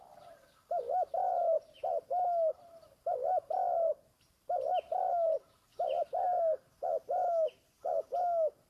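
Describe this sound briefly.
Spotted dove cooing over and over.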